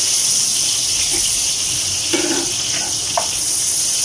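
Chopped onion sizzling in hot oil in a steel wok, a steady frying hiss, with a couple of faint knocks from a wooden spatula stirring it.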